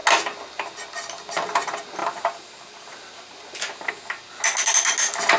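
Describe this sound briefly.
Metal clinks and rattles from a spark plug and socket wrench being handled as the plug is fitted back into a small gasoline engine and snugged down. The sound comes as scattered sharp clicks and short bursts of clinking.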